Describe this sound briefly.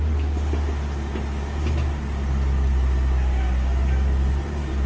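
Mini excavator's diesel engine running steadily under load, with repeated metallic clanks and knocks from its bucket and steel tracks as it works in mud to get a thrown track back on.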